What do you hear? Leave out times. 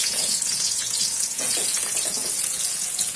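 Sliced onions, freshly added to hot oil in a steel kadhai, sizzling.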